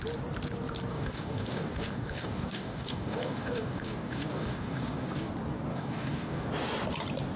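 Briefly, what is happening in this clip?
Dog's paws crunching and ticking on railway-track gravel as it walks and sniffs along the rails.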